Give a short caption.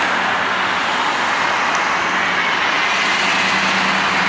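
Steady city street traffic noise from passing cars.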